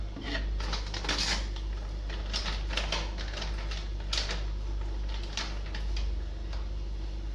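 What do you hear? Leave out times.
Metal teaspoon clinking and scraping and a foil bag crinkling as brine shrimp eggs are spooned into a small plastic jar.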